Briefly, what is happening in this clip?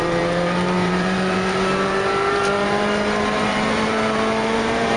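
MINI Challenge race car's 1.6-litre four-cylinder engine at racing speed, heard from inside the cabin.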